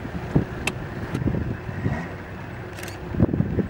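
A vehicle engine running steadily, with irregular knocks and bumps throughout, the loudest a little after three seconds.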